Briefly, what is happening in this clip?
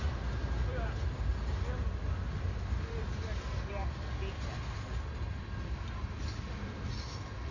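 BNSF freight locomotives passing close by.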